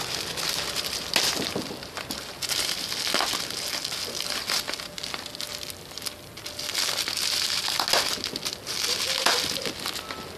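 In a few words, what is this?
bubble wrap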